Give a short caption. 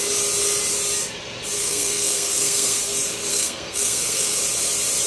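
Electric grinder running with a steady hum.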